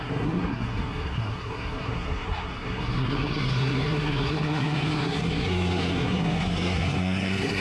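Snow-plow truck driving across a snowy parking lot: engine and tyre noise, with a steady low hum that comes in and grows louder about three seconds in.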